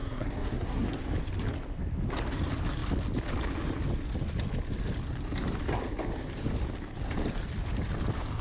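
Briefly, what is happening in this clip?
Mountain bike rolling fast down a trail deep in dry fallen leaves: the tyres rush through the leaf litter with a few small knocks. Wind blows over the handlebar-mounted GoPro's microphone.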